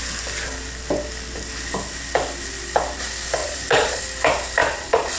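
Egg and tomato stir-fry sizzling in a wok while a wooden spatula stirs it, knocking and scraping on the pan about once a second, with sharper, quicker knocks near the end.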